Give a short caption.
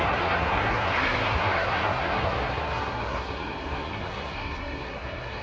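Airbus A330-300's General Electric CF6 turbofan engines running as the airliner rolls along the runway.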